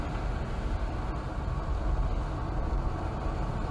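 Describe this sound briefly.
Car driving on a wet road in rain, heard from inside: steady tyre and road noise with rain on the body.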